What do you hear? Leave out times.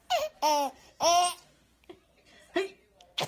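A baby laughing in repeated high-pitched bursts.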